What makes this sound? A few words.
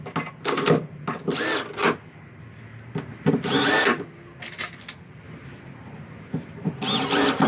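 cordless drill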